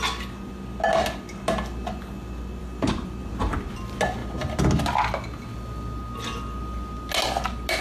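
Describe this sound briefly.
A small plastic scoop scraping and knocking in a ceramic bowl as washed black-eyed peas are scooped out and tipped into a glass blender jar: a scatter of short clinks and clatters.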